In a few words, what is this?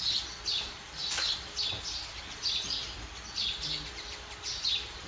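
bird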